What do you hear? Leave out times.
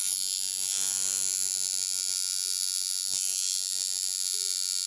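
Coil tattoo machine buzzing steadily as its needle colours in a tattoo on skin.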